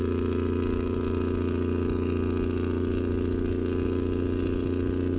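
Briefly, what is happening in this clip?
Caterpillar 3406E diesel engine of a Peterbilt 379, tuned to about 1000 hp, running steadily at highway cruise with a deep, even drone that neither rises nor falls.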